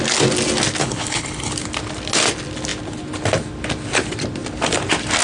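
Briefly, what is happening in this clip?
Packs of 2023 Topps Chrome Cosmic baseball cards being torn open by hand: the wrappers crinkle, with sharp rips at irregular intervals.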